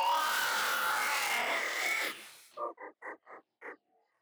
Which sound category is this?
Sound effects > Human sounds and actions